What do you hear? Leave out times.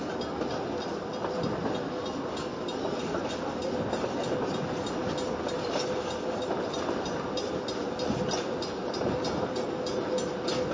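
Narrow-gauge train of vintage wooden carriages running along the track, heard from a carriage window: a continuous rumble and rattle of wheels on rails.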